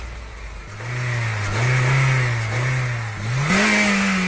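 Car engine revving as a logo sound sting: a low rumble, then about a second in the engine note swells up and down a few times before climbing to a higher, held pitch near the end.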